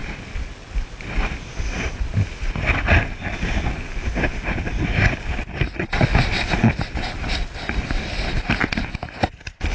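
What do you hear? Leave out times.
Irregular scuffs, knocks and rustles of someone scrambling over a rock face with the camera on their body, over a low rumble of handling noise on the microphone.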